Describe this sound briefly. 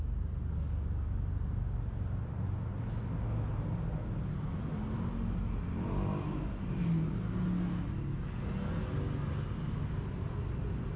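Road traffic: a steady low rumble of car engines passing and idling.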